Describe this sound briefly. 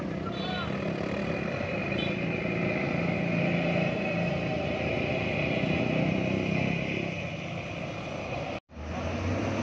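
Tour bus diesel engines running in an open lot.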